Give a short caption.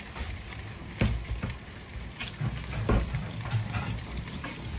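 Busy kitchen background.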